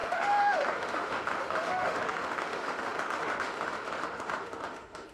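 Audience applauding, with a few voices calling out in cheers during the first two seconds. The clapping thins and dies away near the end.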